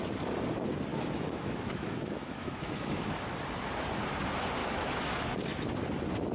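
Wind buffeting the microphone over sea water washing against concrete breakwater blocks, surging louder a few times.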